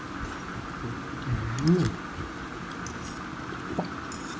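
Light clinks of utensils against dishes, with a brief rising hum from a person's voice about two seconds in, over a steady background hiss.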